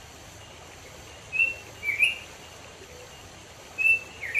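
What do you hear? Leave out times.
Red-billed leiothrix (Pekin robin) singing.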